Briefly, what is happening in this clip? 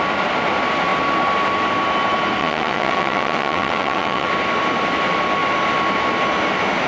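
Keikyu 600 series electric train at speed, heard inside the carriage: the steady rumble and rush of the train running on the rails, with a thin high whine that drifts slightly lower in pitch.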